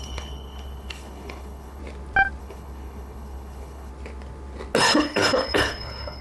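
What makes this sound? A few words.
cough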